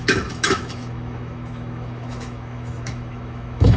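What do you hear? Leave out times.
Small metal tools clinking on a workbench.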